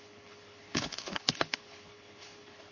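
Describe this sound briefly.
Pages of a picture book being turned and the book handled close to the microphone.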